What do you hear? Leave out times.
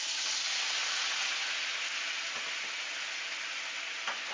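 Pieces of salmon sizzling in hot butter and oil in a frying pan, a steady frying hiss.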